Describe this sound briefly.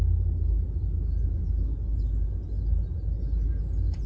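Sparrows giving a few short, high chirps over a steady low rumble.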